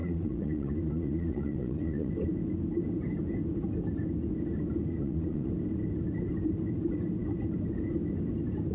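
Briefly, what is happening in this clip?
Steady cabin noise of a Boeing 737 airliner climbing after takeoff: a low, even rumble of engines and airflow heard inside the cabin, with a faint steady high tone and a few faint clicks.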